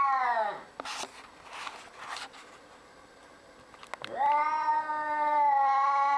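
A 20-year-old domestic cat growling at another cat: two long, drawn-out yowling calls. The first trails off, falling in pitch, about half a second in. The second starts about three and a half seconds in and is held at a steady pitch for nearly three seconds.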